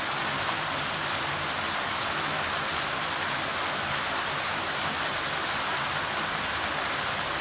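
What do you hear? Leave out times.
Shallow river running over rocks.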